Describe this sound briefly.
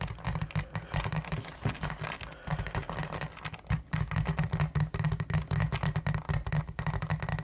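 Fingernails rapidly tapping and scratching on a wooden paddle hairbrush, close to the microphone.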